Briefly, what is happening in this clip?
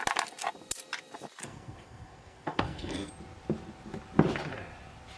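Unpacking noise: crackling and clattering of plastic wrap, cardboard and a wooden crate being handled around a steel belt grinder.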